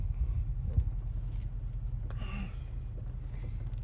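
Low, steady rumble of a Land Rover SUV crawling downhill in low-range first gear on engine braking, heard from inside the cabin, with a single knock about a second in.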